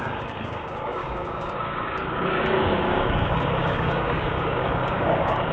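Motorcycle engine running steadily while riding, mixed with road and wind noise picked up by an action camera; it gets a little louder about two seconds in.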